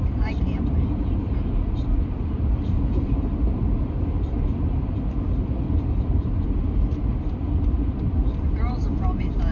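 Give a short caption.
Steady road noise inside a moving car: a low, continuous rumble of engine and tyres on the road.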